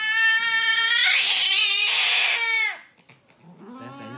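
Domestic cat yowling in distress while restrained for a veterinary injection. One loud, long yowl of nearly three seconds drops in pitch as it ends, and a second yowl starts rising near the end.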